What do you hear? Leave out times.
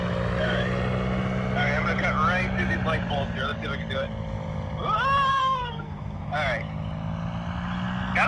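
Paramotor engine droning steadily overhead.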